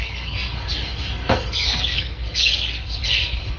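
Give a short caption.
Birds chirping over and over in the background over a low steady rumble.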